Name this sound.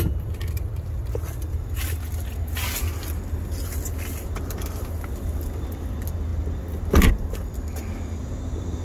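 car liftgate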